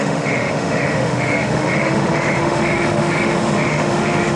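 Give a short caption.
JCB 3DX backhoe loader's diesel engine running and revving as the machine backs up, its reversing alarm beeping rapidly.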